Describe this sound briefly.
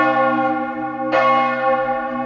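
The great bell (Grand'Cloche) of a church swinging at a high angle in full peal, its clapper striking at a steady rhythm. Each stroke rings on into the next over a constant deep hum note.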